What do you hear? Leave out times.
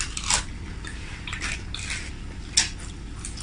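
People biting and chewing chicken wings.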